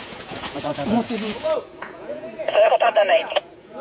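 Men shouting in a chaotic commotion. A noisy haze runs under the voices for the first couple of seconds, then one loud shout comes about three seconds in.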